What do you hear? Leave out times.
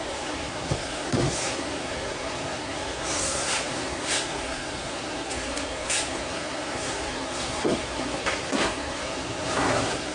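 Irregular sharp knocks, taps and clatter of hand work on a wooden box at a workbench, as parts and tools are struck, set down and handled, coming in uneven clusters.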